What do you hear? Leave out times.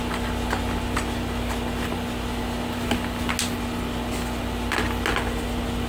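Scattered light clicks and taps from handling a charging cable and cardboard packaging, about seven in all, over the steady hum of an air-conditioning unit.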